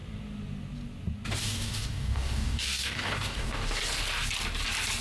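Large sheets of drawing paper rustling and sliding as they are lifted and leafed through in a stack, starting about one and a half seconds in and getting busier and crackly about a second later, over a low steady hum.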